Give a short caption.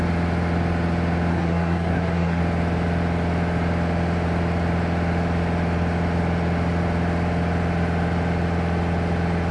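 Light touring aircraft's piston engine and propeller droning steadily at cruise, heard inside the cabin, with an unchanging low pitch.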